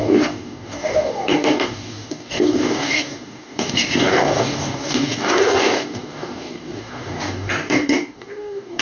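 Perforated metal ladle scraping through cooked rice and knocking against the side of a large metal pot: freshly dum-cooked biryani being turned over and fluffed. Several sharp clanks of the ladle on the pot stand out above the scraping.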